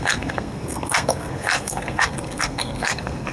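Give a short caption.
A person chewing food with the lips closed, close to the microphone.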